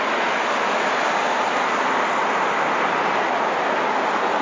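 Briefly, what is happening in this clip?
Road traffic passing close by, including a heavy truck: a steady rush of tyres and engines.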